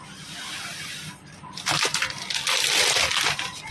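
Clear plastic bag crinkling as hands handle it and pull the instrument out. It begins about two seconds in as a rapid, dense crackle, with only a faint rustle before.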